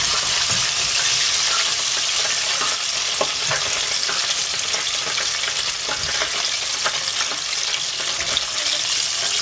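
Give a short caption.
Breaded chicken deep-frying in a pot of hot oil: a steady sizzle and bubbling, with occasional light clicks of tongs against the pot as pieces are turned and lifted out.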